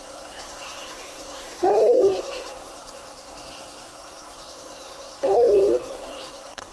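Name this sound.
pigeon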